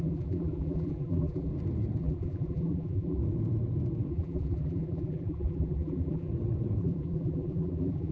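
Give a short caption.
Cabin noise from a Boeing 737-900's CFM56-7B turbofan engines at takeoff thrust: a loud, steady, deep rumble as the airliner lifts off and climbs.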